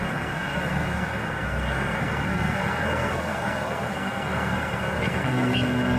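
Diesel engine of a Genie GTH telehandler running steadily while it lifts a load of logs; near the end its pitch rises and holds at a higher steady note.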